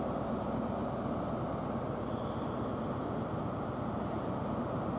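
Steady, even rumbling drone of trains idling at the station platforms.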